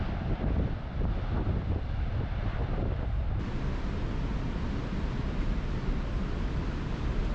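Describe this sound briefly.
Steady, loud roar of Dettifoss waterfall.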